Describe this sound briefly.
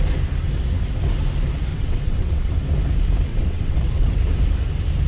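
Wind buffeting the microphone over the steady low rumble of a moving vehicle.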